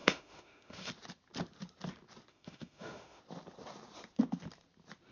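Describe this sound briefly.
Rustling and crinkling of a thin vacuum dust bag being fitted and smoothed over the rim of a Makita DVC150L tank.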